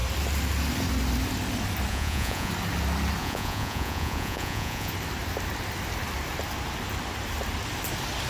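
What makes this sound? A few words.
wind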